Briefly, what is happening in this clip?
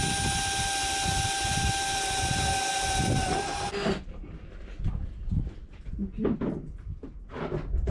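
Cordless drill boring holes through a snowmobile's chainsaw-holder mounting brackets.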